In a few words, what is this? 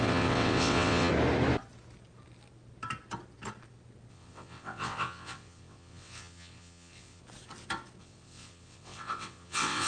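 metal parts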